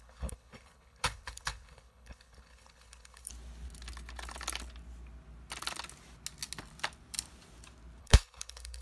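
Scattered plastic clicks and knocks from cordless vacuum parts being handled, with a sharp knock about eight seconds in.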